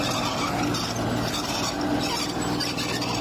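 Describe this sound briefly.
Bulldozer working, its engine running under load amid dense clanking and scraping from the tracks and blade.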